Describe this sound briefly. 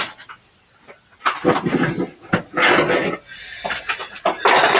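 Objects being handled and moved about.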